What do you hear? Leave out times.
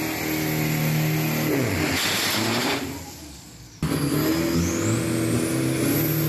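Drag-racing pickup trucks' engines revving hard as their rear tyres spin in smoking burnouts, the revs rising and falling.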